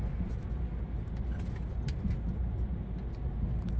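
Steady low rumble of a Scania truck's engine and tyres while driving, heard from inside the cab, with a few light clicks.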